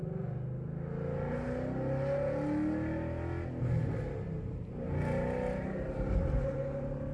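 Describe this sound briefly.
2017 Ford Mustang GT's 5.0-litre V8, breathing through catless long-tube headers and an X-pipe, heard from inside the cabin as it accelerates hard through the gears of its manual gearbox.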